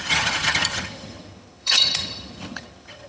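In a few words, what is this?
altar vessels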